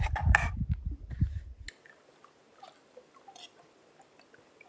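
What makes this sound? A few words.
pot stirring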